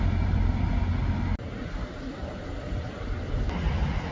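Steady low rumble of fire trucks' engines and pumps running alongside a large fuel fire, in short clips that cut abruptly twice; the last part carries more hiss.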